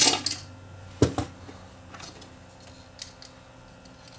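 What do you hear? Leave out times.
Clicks and knocks of a small plastic-and-metal cassette tape transport being handled and set down on the workbench.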